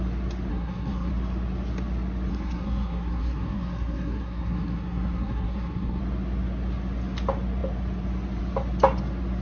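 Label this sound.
hand tools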